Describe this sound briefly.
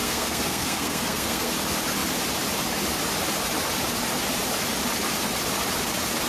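Small rocky stream running steadily over stones and a low cascade, an even rush of water.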